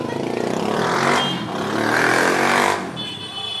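A motor vehicle passing close by: its engine grows louder, peaks mid-way, and drops away about three seconds in.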